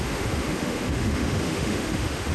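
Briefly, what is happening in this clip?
Ocean surf washing in the shallows as a steady rush, with wind rumbling on the microphone.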